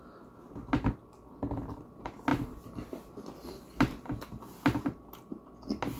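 A person chewing a mouthful of mincemeat pie: irregular wet smacks and clicks of the lips and mouth, with gaps of about half a second to a second and a half between them.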